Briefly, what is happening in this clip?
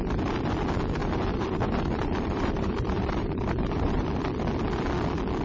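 Steady wind buffeting on the microphone of a motorcycle riding along at road speed, with its engine running underneath.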